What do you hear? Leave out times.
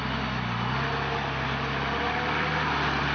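Four-wheel-drive vehicle's engine driving on an offroad track, its revs rising and falling with the load.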